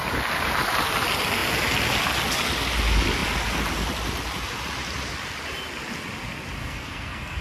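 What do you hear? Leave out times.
City street noise: a vehicle passing.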